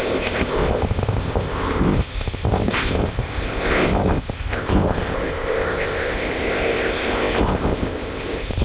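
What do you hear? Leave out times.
Mountain bike riding down a dirt trail.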